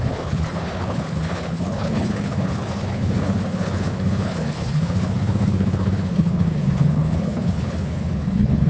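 Off-road 4x4's engine revving up and down repeatedly under load on the trail, over a steady rushing noise. It is louder through the second half and eases off sharply a second before the end.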